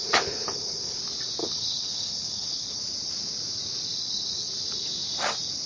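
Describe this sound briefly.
Crickets chirping steadily, a high insect trill, with a few faint, sharp clicks scattered through.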